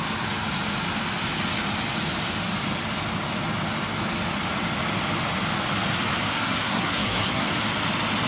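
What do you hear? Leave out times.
Claas Lexion 560 combine harvester running under load while threshing soybeans: a steady engine and threshing-drum drone mixed with the hiss of the header cutting the crop. It grows slightly louder as the machine comes closer.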